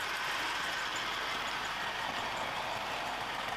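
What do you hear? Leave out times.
Hornby OO-gauge model train running on its track, the locomotive's electric motor whirring steadily and the wagons rolling over the rails.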